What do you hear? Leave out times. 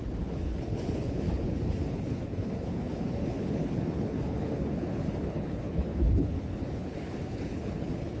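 Ocean surf washing against a rock ledge, with wind buffeting the microphone.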